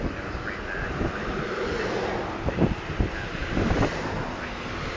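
Wind buffeting the microphone with a steady low rumble during a ride on an electric bicycle, with a few sharp knocks about three to four seconds in.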